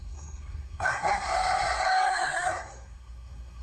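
A rooster crowing once, a single call of about two seconds that drops in pitch at the end.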